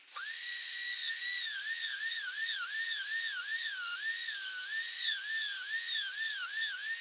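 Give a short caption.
High-speed rotary tool whining as it grinds steel, its pitch sagging each time the wheel bites into the blade and recovering as it lifts off.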